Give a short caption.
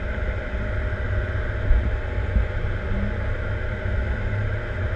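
Caterpillar 140M Series 2 motor grader's diesel engine running steadily, heard from inside the cab, with a deep drone and a few sharp knocks.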